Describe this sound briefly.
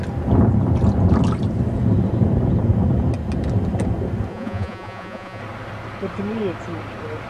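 Steady background noise.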